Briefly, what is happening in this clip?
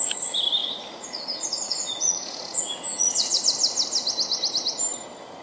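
Eurasian nuthatch calling loudly.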